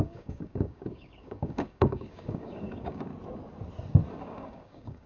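Hollow knocks and thumps on a plastic sit-on-top kayak as its seat and gear are handled and the hull is pushed off, the loudest thump a little after four seconds. A rushing scrape runs under them from about two seconds in as the hull moves over the gravel shallows.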